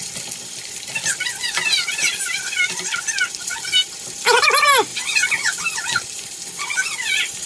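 Eggs frying in a nonstick pan while a plastic spatula scrapes and pushes at them. About four and a half seconds in, a loud, high-pitched call rises and falls, with smaller chirping calls a couple of seconds before it.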